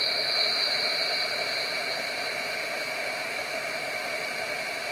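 Hot air rework station blowing at about 50% airflow and 450 °C to desolder a small component from a logic board: a steady hiss with a high whine, slowly getting a little quieter.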